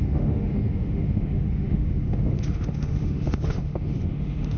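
Wind buffeting the microphone of a camera carried high on a parasail, a steady low rumble. From about halfway, scattered knocks and rubs as a finger handles the camera.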